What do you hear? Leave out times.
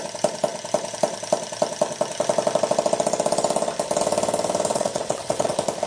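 Maier 1.5 cc two-stroke butane model engine running with distinct regular beats.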